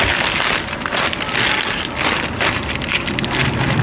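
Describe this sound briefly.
Plastic mailer bags crinkling and rustling as packages are handled on a counter, with many sharp, irregular crackles and clicks.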